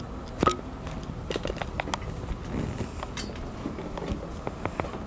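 Scattered small clicks and knocks, the sharpest about half a second in, from a camera held in the hand and moved around while lighting gear is handled.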